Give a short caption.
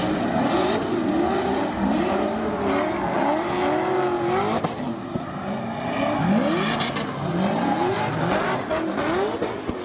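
Drift cars' engines revving hard, the pitch swinging up and down over and over as they slide, with tyres squealing.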